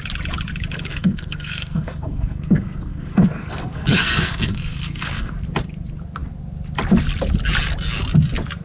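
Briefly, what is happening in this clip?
Water slapping and lapping against the hull of a small wooden outrigger boat adrift, over a steady low wind rumble on the microphone.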